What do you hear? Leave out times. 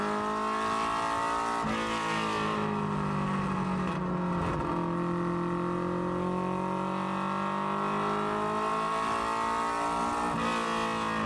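Mustang notchback Ministock race car's engine at racing speed, heard from inside the cabin.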